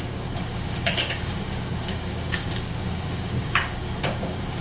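A handful of faint, scattered clicks and taps from a knife cutting meat sticks on a cutting board and plastic jerky wrappers being handled, over a low steady hum.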